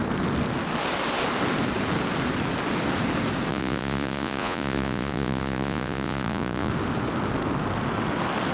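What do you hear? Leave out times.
Steady, loud rush of wind buffeting the microphone of a camera mounted on the nose of an RC foam model plane in flight.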